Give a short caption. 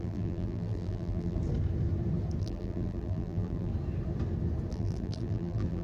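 Passenger train running at speed, heard from inside the carriage: a steady low rumble of wheels on rail, with a few faint clicks now and then.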